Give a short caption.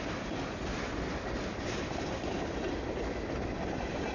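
Freight train's tank cars and covered hoppers rolling past close by, steel wheels clattering over the rail joints with a steady rumble.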